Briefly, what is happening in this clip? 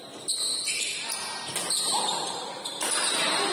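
Badminton doubles rally.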